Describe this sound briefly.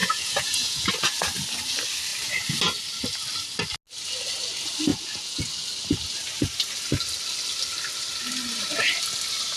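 Raw meat pieces frying in hot oil in a pot.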